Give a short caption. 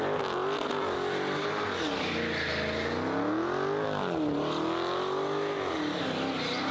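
Supercharged 6.2-litre V8 of a 2023 Dodge Charger SRT Hellcat Widebody revving hard as the car does donuts.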